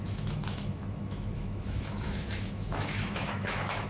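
Paper rustling and sliding as the written sheet on a writing pad is turned away to a fresh blank page, loudest in the second half, over a faint steady hum.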